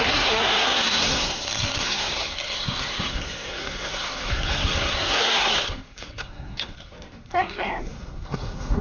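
Snow crunching under boots and clothing rustling close to the microphone as someone walks through snow. It stops sharply about five and a half seconds in, leaving quieter sounds with a short voiced hum.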